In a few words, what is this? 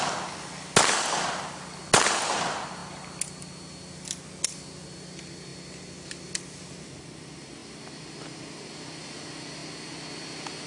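pistol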